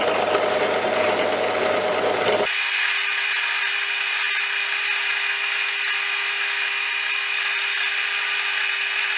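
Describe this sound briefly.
Drill press running steadily and boring through an epoxy-resin handle scale cast with birch twigs, with a constant whine.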